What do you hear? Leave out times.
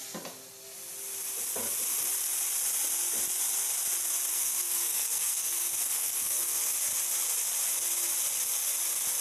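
Sausage patties frying in an Oster electric skillet: a steady, loud sizzle of hot fat.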